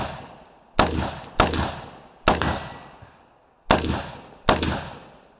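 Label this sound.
rifle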